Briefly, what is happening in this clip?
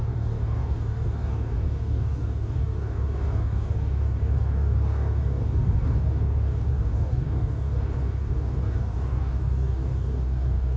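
1988 Porsche 911 Turbo's turbocharged air-cooled flat-six heard from the cabin under way.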